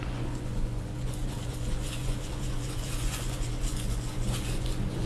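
Seasoning shaken from a shaker onto raw steaks, the granules pattering lightly and unevenly, over a faint steady hum.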